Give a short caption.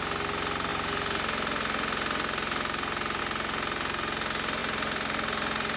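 A homemade bandsaw mill's 10 hp diesel engine running steadily at no more than half throttle, kept easy while the brand-new engine is run in, as it drives the band blade along a log.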